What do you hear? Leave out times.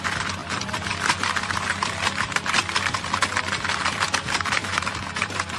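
Rapid plastic clacking of a Hungry Hungry Hippos game as hands hammer the hippo levers, the hippo heads snapping over and over without a break.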